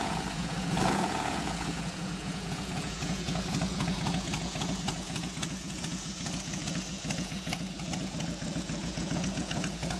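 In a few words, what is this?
motorcycle engine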